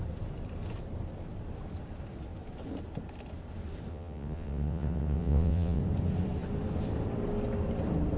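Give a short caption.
Interior noise of a 2017 Honda Ridgeline's 3.5-litre V6 truck driving on snow-covered streets.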